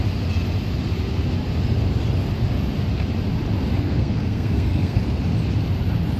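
Double-stack intermodal freight train rolling past: a steady rumble of steel wheels on rail, with no pauses.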